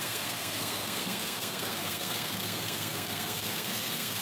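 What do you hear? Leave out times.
Märklin H0 model trains running on metal M-track: a steady rattle of wheels over the stamped-metal rails, with a low hum underneath.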